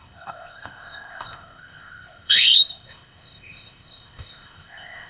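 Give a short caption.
Female canary calling for a male.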